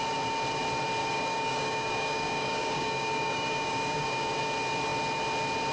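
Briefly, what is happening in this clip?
Light aircraft's piston engine and propeller running steadily, heard loud from inside the cockpit as a constant drone with a high whine.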